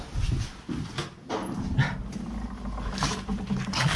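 Footsteps going down a staircase, a few separate knocks, with rustling from clothing and the handheld camera, and a faint steady low hum under them.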